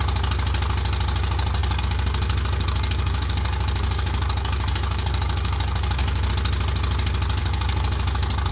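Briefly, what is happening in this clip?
A vehicle engine running steadily with road noise while driving on a dirt track.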